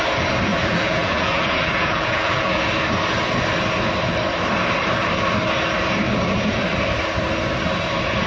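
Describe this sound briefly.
Twin-engine jet airliner, a Boeing 767-300.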